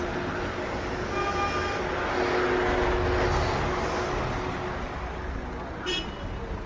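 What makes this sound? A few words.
traffic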